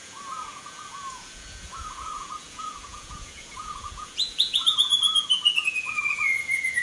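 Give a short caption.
Many caged zebra doves (perkutut) singing at once: a steady run of short, staccato cooing notes.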